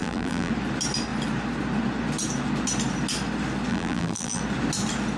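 Metal spoon clinking against a bowl as soup is spooned up: a scattering of short, light clinks over a steady low hum.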